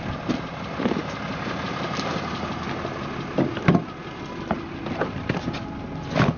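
Footsteps crunching on gravel up to a pickup truck, then the rear door handle clicks and the door latch releases about four seconds in, with another knock as the door swings open, over a steady hum.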